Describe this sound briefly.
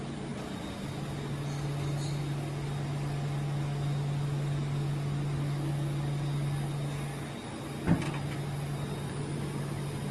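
Steady low machine hum of a factory hall.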